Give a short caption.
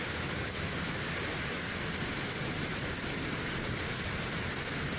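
Heavy rain falling in a steady hiss.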